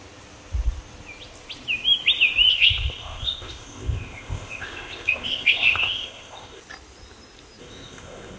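A bird calling in two phrases of quick, rising notes, about one and a half seconds in and again about five seconds in, over scattered low rumbles on the microphone.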